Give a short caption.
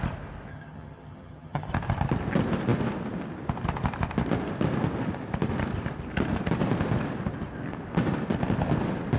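Aerial firework shells of a large display bursting.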